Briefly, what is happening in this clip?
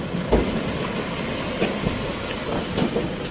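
Toyota Fortuner SUV driving slowly toward the microphone, a steady low engine and tyre noise.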